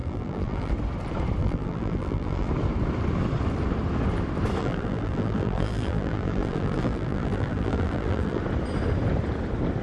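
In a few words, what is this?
wind noise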